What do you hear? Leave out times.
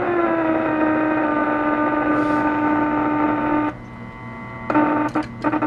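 Spark-gap transmitter fired by a car ignition coil, heard through an AM radio receiver as a buzzing tone with overtones over hiss.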